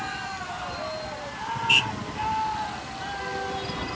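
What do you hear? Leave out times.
Several vehicle horns sounding at once, held and overlapping at different pitches, with voices shouting over them.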